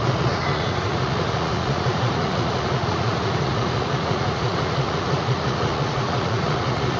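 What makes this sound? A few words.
diesel locomotive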